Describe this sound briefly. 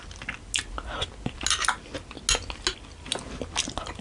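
Close-miked eating of rice kheer: wet chewing and lip smacks, with a metal spoon clicking and scraping against a small glass bowl.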